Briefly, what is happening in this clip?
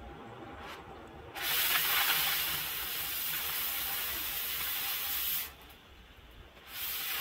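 Oxy-fuel cutting torch cutting through steel pipe: a steady rushing hiss of the cutting-oxygen jet.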